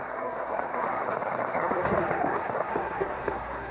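Studio audience applauding: many hands clapping in a dense, even patter.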